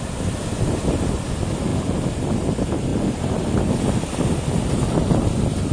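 Sea waves breaking and washing through shoreline rocks, a steady churning surf.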